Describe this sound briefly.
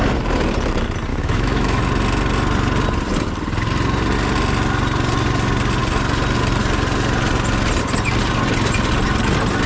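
Off-road go-kart engine running as the kart is driven.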